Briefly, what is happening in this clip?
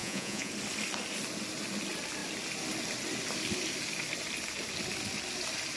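Round scad (galunggong) frying in hot oil in a wok: a steady sizzle, with a few faint scrapes of the spatula against the pan.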